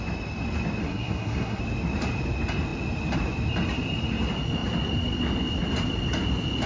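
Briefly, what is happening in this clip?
New York City subway train passing on elevated track.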